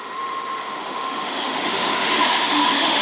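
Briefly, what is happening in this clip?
Double-deck passenger train with an ME-class diesel-electric locomotive approaching and passing close by. It grows steadily louder and is loudest as the locomotive goes past, with rail noise and a steady engine hum.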